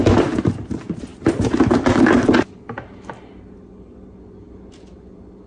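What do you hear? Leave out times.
A few soft knocks.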